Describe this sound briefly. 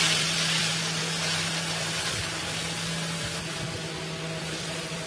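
Electric pedestal fan running with a steady hum.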